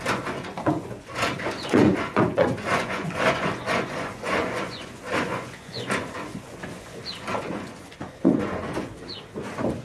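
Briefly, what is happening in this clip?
Goats moving about a wooden barn: hooves knocking and scraping on boards and steps, with low cooing calls now and then.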